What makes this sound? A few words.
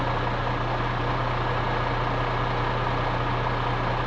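bus engine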